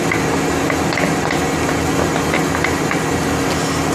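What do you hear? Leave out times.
Wooden spatula scraping and tapping ghee out of a plastic tub into a pan: scattered light clicks.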